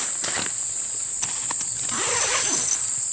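The tent's door zipper is pulled open in two long scraping runs. Insects keep up a steady high buzz behind it.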